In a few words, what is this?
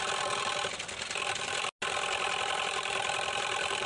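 wood lathe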